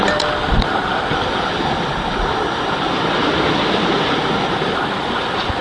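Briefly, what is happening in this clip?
Steady seaside ambience: wind and the wash of the sea on a rocky shore, with some wind noise on the microphone.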